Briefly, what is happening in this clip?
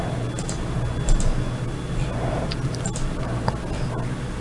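A few faint, sharp computer mouse clicks, spaced irregularly over near silence.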